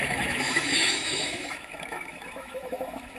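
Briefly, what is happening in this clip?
Scuba diver breathing through a regulator underwater.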